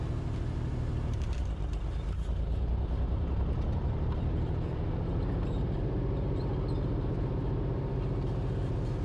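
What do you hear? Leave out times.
Oliver 1850 tractor engine pulling a chained log.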